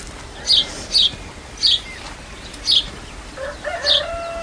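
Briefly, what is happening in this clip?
Birds calling.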